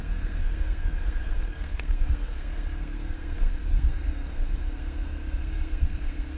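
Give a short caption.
Dirt bike engine running at a steady cruising pace on a gravel road, its pitch shifting a little, with wind buffeting the microphone.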